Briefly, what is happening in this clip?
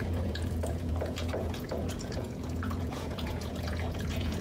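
Raccoon chewing a boiled duck egg: faint, wet, irregular smacking and clicking mouth sounds.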